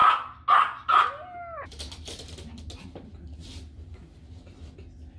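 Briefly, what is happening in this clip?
A Morkie (Maltese–Yorkshire terrier mix) puppy barking excitedly.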